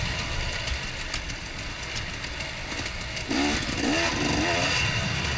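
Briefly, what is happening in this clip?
2014 KTM 250 XC-W two-stroke dirt bike engine, heard from on the bike, revving up and down repeatedly as the rider works the throttle.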